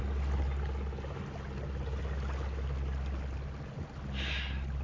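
Fishing kayak under way on a river, driven by its electric motor: water rushing along the hull over a steady low rumble and hum. A brief hiss about four and a half seconds in.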